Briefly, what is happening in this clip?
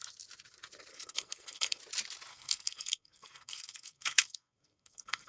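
Knife slicing through the crisp, flaky baked crust of a hand-rolled leek börek: irregular crackling and crunching in short strokes, with brief pauses between cuts.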